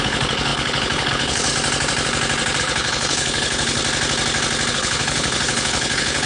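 Single-cylinder 3 hp 168F diesel engine running on its first break-in run, with a rapid, even knocking beat. About one and a half seconds in, the sound grows brighter and hissier.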